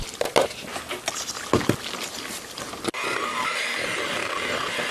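Water poured into investment plaster powder in a stainless steel bowl, with two sharp knocks. About three seconds in, an electric hand mixer starts and runs steadily with a light whine, mixing the plaster slurry.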